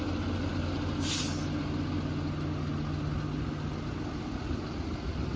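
A Kenworth T270's PACCAR diesel engine idling steadily. A short, sharp hiss of released air comes about a second in.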